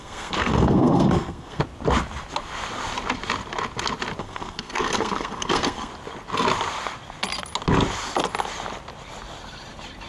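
Rummaging in a kayak's round deck hatch: a plastic tackle box and gear clatter and knock in a scatter of sharp clicks, with a louder rustle about half a second in.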